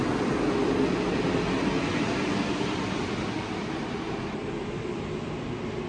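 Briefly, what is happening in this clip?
Santiago Metro Line 1 rubber-tyred train moving along the platform.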